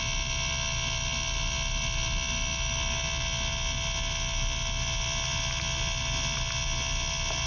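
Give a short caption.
Ultrasonic cleaner running with water circulated through its tank by a small pump: a steady buzzing whine of many high tones over a low hum.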